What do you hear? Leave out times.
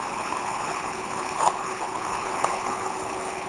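Steady drone of a distant motorboat on the river below, with a few small clicks.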